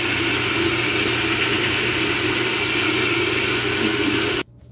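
Bathroom sink tap running steadily into the basin, a constant rushing hiss that cuts off abruptly near the end.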